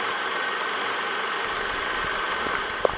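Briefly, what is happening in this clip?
Sea ambience picked up by a diving action camera.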